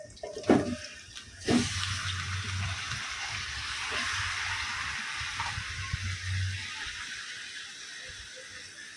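Raw chicken pieces dropped into hot oil with fried onions, sizzling: a hiss that starts suddenly about one and a half seconds in and slowly dies down, after a single clink about half a second in.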